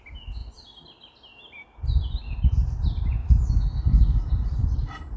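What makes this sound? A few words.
birds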